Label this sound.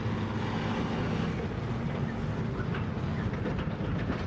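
tractor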